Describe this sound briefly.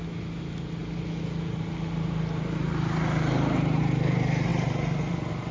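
A motor vehicle's engine droning steadily.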